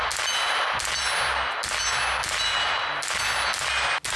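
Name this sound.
rifle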